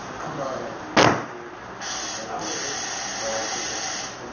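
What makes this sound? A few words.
click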